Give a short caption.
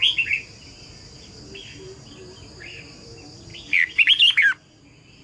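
Red-whiskered bulbul singing.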